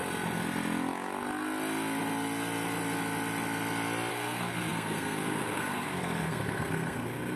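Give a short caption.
Motorcycle engine of a homemade fogging machine, running loud. Its exhaust is fed with diesel mixed with fogging insecticide, which it burns into smoke.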